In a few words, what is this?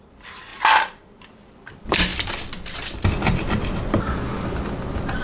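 circular saw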